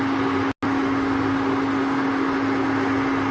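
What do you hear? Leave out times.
Steady electric hum with a fan-like whir from an induction cooktop running under a pan.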